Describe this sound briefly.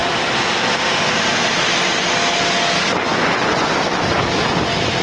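Claas Lexion combine harvester running close by while harvesting faba beans: a loud, steady machinery noise, with wind buffeting the microphone.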